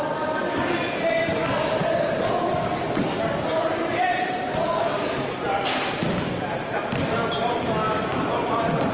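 Basketball drill in a large echoing gym: a basketball bouncing on the hardwood floor and sneakers squeaking, under indistinct voices. About five and a half seconds in there is a louder impact at the rim as a player dunks.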